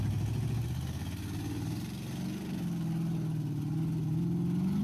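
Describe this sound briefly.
Mud truck's engine revving under load as it drives through a mud pit.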